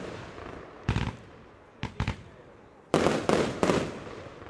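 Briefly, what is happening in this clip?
Aerial fireworks bursting overhead in a series of sharp bangs.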